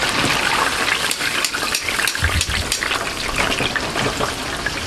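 Battered food frying in a deep fryer full of hot oil, a steady sizzle, with a run of sharp metal clicks from tongs and a wire mesh strainer knocking together between about one and three seconds in.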